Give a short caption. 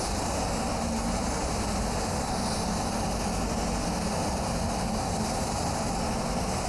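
Compressed-air spray gun hissing steadily as it lays down a coat of automotive clear coat, with a steady low hum underneath.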